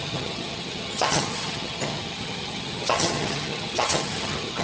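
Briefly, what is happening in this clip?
Pneumatic nail guns on an automated component-nailing machine firing into lumber.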